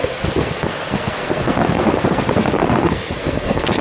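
Gusty thunderstorm wind buffeting the microphone in rapid, irregular thumps that grow louder about one and a half seconds in, over a faint steady hum.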